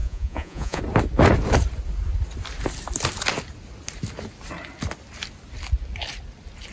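Handling noises while a deer carcass is broken down in dry brush: scattered crunches, clicks and rustling as a white game bag is opened out and the men shift in the grass. A single sharp crunch about one and a half seconds in is the loudest.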